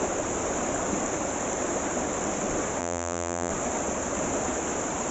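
Steady rush of a fast-flowing stream over rocks, with a constant high-pitched insect drone, likely crickets, above it.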